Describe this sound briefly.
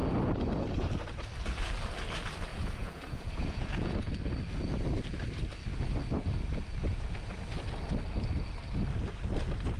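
Wind buffeting the microphone of a mountain bike rider riding fast down a rough dirt trail, over a steady low rumble from the tyres and frequent knocks and rattles of the bike over bumps.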